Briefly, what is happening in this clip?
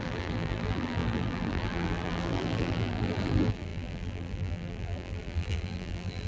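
Road traffic on a town street: cars going by with a steady low rumble.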